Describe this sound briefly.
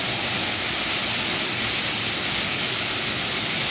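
Several Märklin HO model trains running on metal track.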